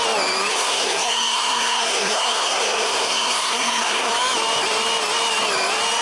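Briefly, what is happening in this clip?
Greenworks Pro 60V brushless cordless chainsaw with an 18-inch bar cutting wood. Its electric motor whines steadily, the pitch dipping and recovering again and again as the chain loads in the cut.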